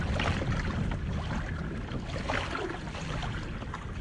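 Water lapping and splashing against a moving fishing kayak's hull, with wind buffeting the microphone as a steady low rumble.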